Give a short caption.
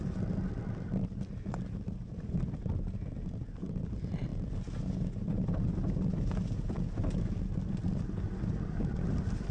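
A Lectric XPeak fat-tyre electric bike being ridden along a dirt trail.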